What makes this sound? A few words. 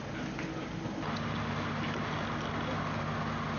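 vehicle engine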